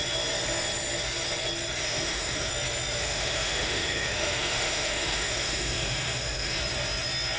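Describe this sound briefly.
Bench grinder grinding the edge of a steel disc, a homemade hubcap: a steady, harsh hiss with two short breaks as the piece comes off the wheel.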